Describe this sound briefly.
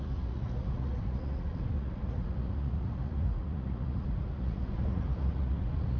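Steady low rumble of wind buffeting a car-mounted action camera's microphone, mixed with tyre and road noise from the car driving along.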